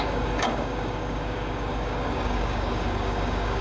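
Heavy lorry's diesel engine idling steadily. Two short knocks come in the first second, the second one louder.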